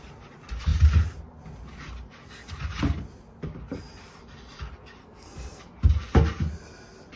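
Household handling sounds: a few dull thumps and packaging rustles as toilet rolls are unpacked from a delivery box and set into a metal wire shelf basket.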